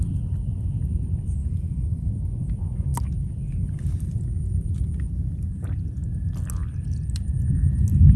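Wind rumbling on the microphone, swelling near the end, with faint scattered clicks and small water sounds as a hand moves snails about in shallow muddy water.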